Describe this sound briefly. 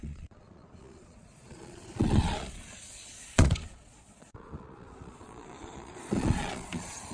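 Mountain bike riding dirt jumps: tyres rushing over packed dirt and the bike thudding down on landings.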